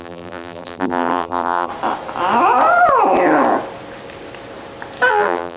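A puppy whimpering and whining: a few short whimpers, a longer whine that rises and falls about two and a half seconds in, and two short falling cries near the end.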